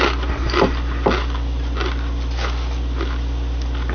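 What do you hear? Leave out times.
Close-up crunching and chewing of a potato chip in the mouth.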